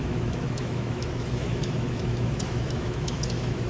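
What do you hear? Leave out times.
Steady low machinery hum with a few faint, brief clicks over it.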